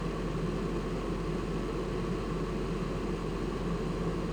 Sound effects > Objects / House appliances
MACHAppl-MCU Heater, Turn On, Run, Off Nicholas Judy TDC
A heater turning on, running and turning off.
run, turn-on, turn-off, heater